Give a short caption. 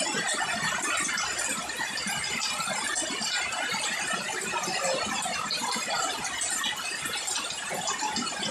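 Steady rain falling on garden foliage and the ground, a dense patter of many small drops and drips.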